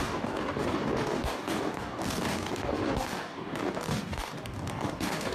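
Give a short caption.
Aerial fireworks going off thick and fast: a constant run of sharp bangs and crackling bursts with no pause.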